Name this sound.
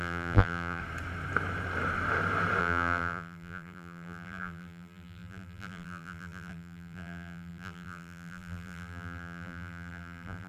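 jeep engine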